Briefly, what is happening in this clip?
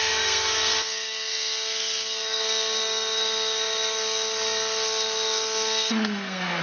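Table saw running with a steady motor whine while sawing a solid beech block.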